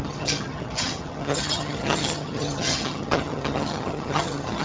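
Narrow-gauge steam train moving off, heard from an open coach: the locomotive Sir Haydn's exhaust beats come as sharp hissing beats about every half second, over a steady rumble and clatter of the coach wheels on the track.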